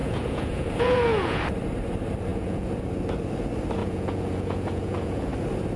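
Boeing Stearman biplane's radial engine running steadily under power through a loop. About a second in, a brief tone rises and falls over the engine drone.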